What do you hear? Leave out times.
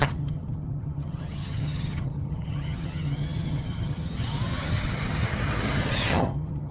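RC rock crawler with a Castle Mamba X ESC and brushless motor run at full throttle in short bursts.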